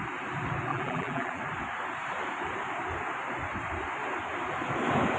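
Surf breaking and washing up on a sandy beach, a steady rushing with a swell of a breaking wave near the end. Wind buffets the microphone in low, uneven rumbles.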